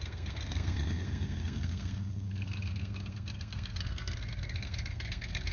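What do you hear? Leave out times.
Old cars' engines rumbling at low speed as they drive slowly past: a mid-1960s Plymouth hardtop pulling away.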